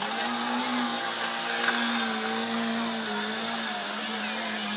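Sport bike engine revving up sharply at the start, then held at high, fairly steady revs with slight wavers in pitch during a parking-lot stunt.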